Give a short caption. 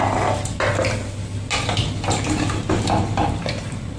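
A ladle knocking and scraping against the inside of a pressure cooker as cooked beef trotters are lifted out of their broth, with liquid dripping and splashing back into the pot.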